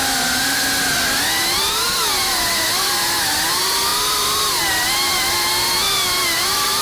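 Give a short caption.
Geprc Cinelog 35 FPV quadcopter's brushless motors and propellers whining, the pitch sliding down and up with the throttle as it manoeuvres.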